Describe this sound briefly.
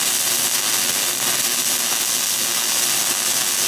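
MIG welding arc crackling and hissing steadily on a steel T-joint, with the gun weaving overlapping circles in a drag technique to bridge a gap.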